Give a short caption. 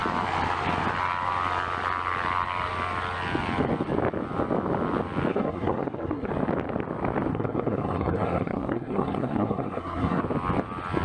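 Eurocopter AS350 B3 helicopter in flight after take-off: the steady whine of its single turboshaft engine over the continuous chop of its rotor blades.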